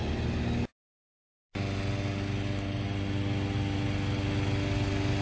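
Petrol-engined hot-air balloon inflator fan running steadily, blowing cold air into the envelope at the cold-inflation stage. The sound cuts out completely for under a second about half a second in, and the engine hum comes back at a slightly higher pitch.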